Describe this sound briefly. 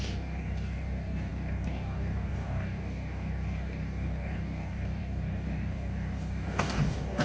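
A steady low hum throughout.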